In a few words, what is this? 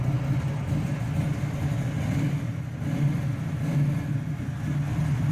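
car engine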